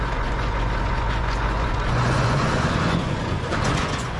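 Scania truck's diesel engine pulling away, its pitch rising as it accelerates about two seconds in, then easing off.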